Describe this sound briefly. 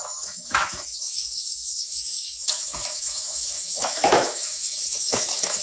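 Kitchen handling noises from hands working at a glass mixing bowl: irregular soft knocks and rustles.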